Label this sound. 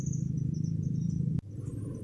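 insects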